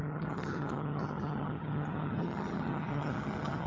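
Steady road and engine noise of a moving car, heard inside the cabin, with a couple of light knocks about halfway through.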